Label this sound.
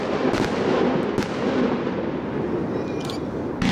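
firework cake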